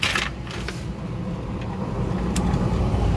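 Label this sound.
PC case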